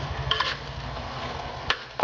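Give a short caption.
Metal spoon stirring chopped goat organs and spices in an aluminium pot, with repeated scrapes and clinks against the pot.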